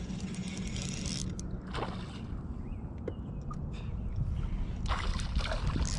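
Water splashing as a hooked smallmouth bass thrashes at the surface beside the boat: a short burst about a second in, then louder, sustained splashing over the last second and a half. A steady low hum runs underneath.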